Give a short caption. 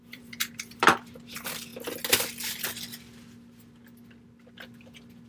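Foil packs of 2020 Bowman baseball cards being torn open, with wrappers crinkling and cards handled in irregular rustling bursts.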